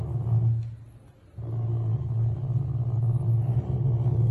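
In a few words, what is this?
caracal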